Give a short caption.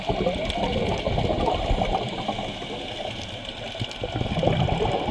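Underwater ambience.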